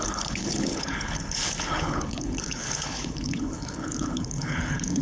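Spring water trickling and dripping from a small pipe spout, a faint steady patter with many small drips.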